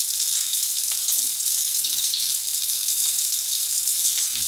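Red bell pepper rings sizzling steadily in hot oil in a nonstick frying pan.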